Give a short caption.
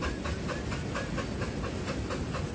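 Miniature steam locomotive working steadily as it hauls a passenger train, heard from a carriage behind it: a quick, even beat of exhaust chuffs with hissing steam, over the rumble of the carriage wheels on the track.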